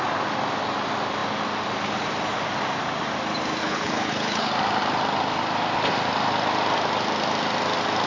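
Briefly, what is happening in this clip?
Outdoor street sound: steady road traffic noise with indistinct voices.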